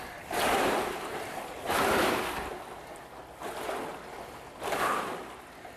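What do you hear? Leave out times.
Water rowing machines in use.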